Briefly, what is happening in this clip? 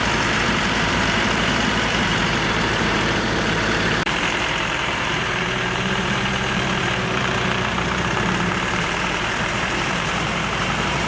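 Farm tractor's diesel engine running steadily under load while a rear rotary tiller churns wet paddy mud.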